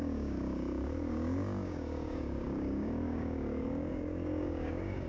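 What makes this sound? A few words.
motorcycle engine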